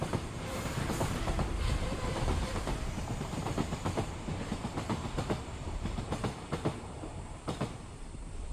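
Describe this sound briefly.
Container freight train's wagons rolling past, wheels clattering steadily over the rail joints.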